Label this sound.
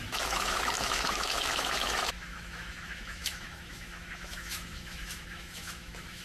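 water tap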